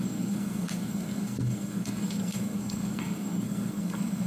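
Scattered light clicks and taps of nail-stamping tools, the polish brush, bottle and scraper, against a stamping plate, over a steady low hum. One duller knock comes about one and a half seconds in.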